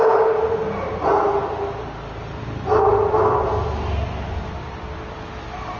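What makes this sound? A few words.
dog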